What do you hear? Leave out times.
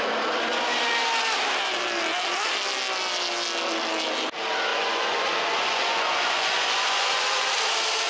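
GT-class race car engines at high revs as cars pass at speed, one after another.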